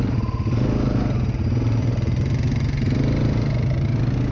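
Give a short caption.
ATV engine running steadily at riding speed on a dirt trail, heard close up from the machine itself, with small rises and falls in engine speed.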